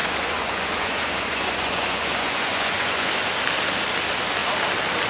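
Heavy rain falling steadily on a street, an even hiss. A low hum underneath stops about two and a half seconds in.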